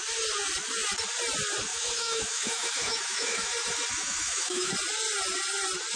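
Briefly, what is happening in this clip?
Handheld angle grinder whining as it carves jackfruit wood turning on a lathe.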